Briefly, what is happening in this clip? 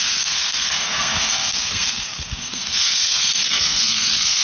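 Meat sizzling as it sears on a hot steel plancha griddle heated by a wood fire: a steady hiss, with a couple of faint short tones late on.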